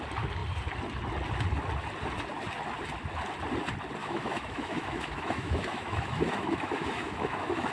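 Several people wading through shallow lake water, their feet splashing and sloshing in a steady run of small, irregular splashes.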